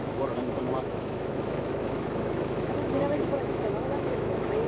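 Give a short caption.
Steady drone of a vehicle driving along a road, with indistinct talking beneath it.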